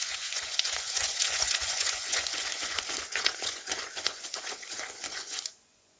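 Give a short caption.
Silicone whisk beating butter with sugar and salt in a glass bowl, a steady gritty scraping.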